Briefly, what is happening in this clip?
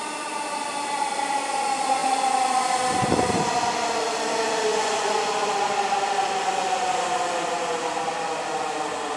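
Electric Dhaka Metro train arriving and braking at the platform.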